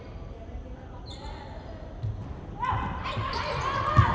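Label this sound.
basketball game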